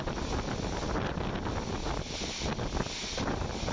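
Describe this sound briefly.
Strong, gusty wind buffeting the microphone, loud and uneven, with the wash of heavy surf breaking on the rocky shore below mixed in beneath it.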